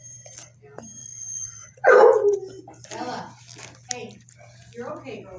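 A dog barks once, loudly and sharply, about two seconds in, over faint indistinct voices and a steady low hum.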